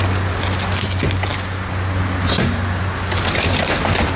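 Scattered sharp clicks and knocks from the frame of a Croozer Kid for 2 stroller/bike trailer as it is handled and swung around. A loud knock comes about two and a half seconds in, a quick run of clicks follows, and another loud knock falls at the end.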